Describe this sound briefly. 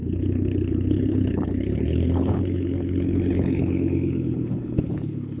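Turbocharged 2.5-litre inline five-cylinder of a 2005 Volvo S60R, straight-piped with the catalytic converter deleted and no resonator.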